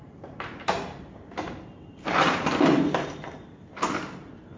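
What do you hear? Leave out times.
Parts of a drill kit being handled: a series of separate knocks, clicks and scrapes.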